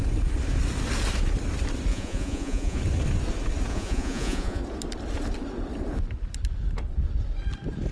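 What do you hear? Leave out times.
Wind buffeting the action-camera microphone as a Santa Cruz Hightower mountain bike rolls over a rough forest trail, a steady low rumble of air and tyres.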